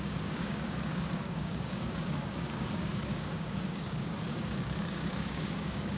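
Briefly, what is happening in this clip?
A field of about twenty racing karts' engines running together at pace speed, lining up for a restart, as one steady drone without sharp revving, echoing in an enclosed arena.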